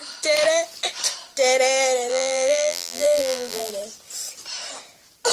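A child's voice making wordless vocal sounds: a short shout, then a long held note for about a second, then a shorter falling one. A loud rough burst comes near the end.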